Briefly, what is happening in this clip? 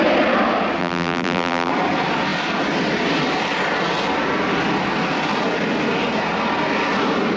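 EAV-8B+ Harrier II's Rolls-Royce Pegasus turbofan running at hover power, a steady jet roar.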